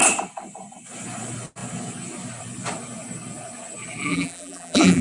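Two short cough-like bursts: a loud one near the start lasting about half a second, and a sharper one with a sudden onset about five seconds in. A faint steady hum runs between them.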